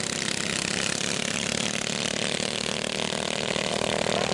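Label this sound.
go-kart engine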